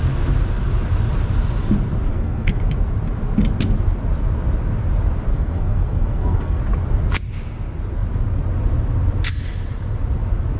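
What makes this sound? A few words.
pistol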